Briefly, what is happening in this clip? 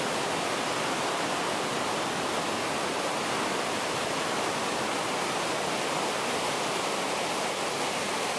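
Spahats Falls and the whitewater creek below it: a steady, loud rush of falling and churning water.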